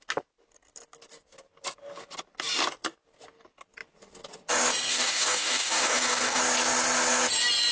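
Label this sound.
table saw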